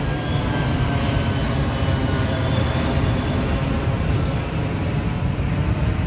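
Twin-engine jet airliner climbing out overhead just after takeoff, its engines giving a loud, steady rumble with a faint high tone that drops slightly in pitch as it passes.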